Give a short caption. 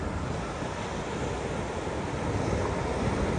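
Ocean surf.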